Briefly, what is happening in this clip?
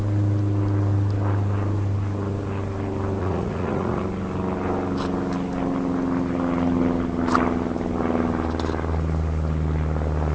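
Multirotor drone's propellers humming, several tones sliding up and down in pitch as it manoeuvres.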